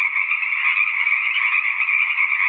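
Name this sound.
frog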